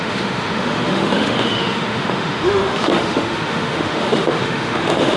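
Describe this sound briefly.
Steady rain falling on pavement, an even hiss with scattered sharp drips and knocks.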